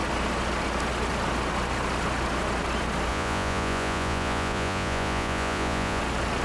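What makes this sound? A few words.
road traffic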